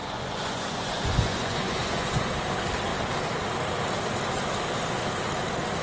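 Very heavy rain falling, a steady even rush of noise.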